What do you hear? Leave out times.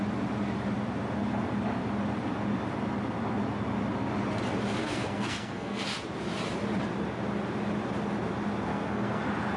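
Steady hum of a pizzeria's deck oven and kitchen ventilation, with scattered clatter and knocks of metal baking pans and a wooden peel as trays are slid in and out of the oven.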